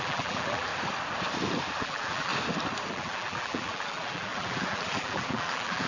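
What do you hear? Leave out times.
Wind buffeting the microphone in irregular low thumps, over a steady rushing hiss of wind and the choppy river water.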